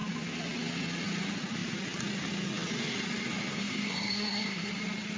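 Steady low hum of an engine running in the background, with faint high thin tones near the middle.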